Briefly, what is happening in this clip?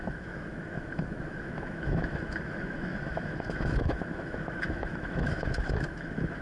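Mountain bike ridden fast over a rough forest trail.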